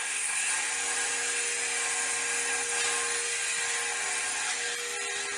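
Angle grinder running steadily while cutting floor tile, heard from another room: a constant high hiss over a thin, steady whine.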